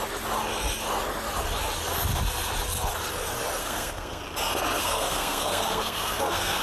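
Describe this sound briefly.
Electric variable-speed grinder with a crimped wire cup brush running against a headliner board, scrubbing off the old deteriorated foam backing.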